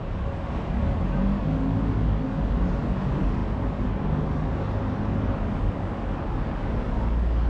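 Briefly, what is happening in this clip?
City street traffic ambience: vehicles running along the road as a steady noise bed.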